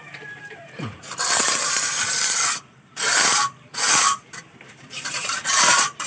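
A mason's hand tool scraping and rubbing over fresh cement render on a concrete door jamb: one long stroke, then several shorter ones, the finishing pass that smooths the jamb surface.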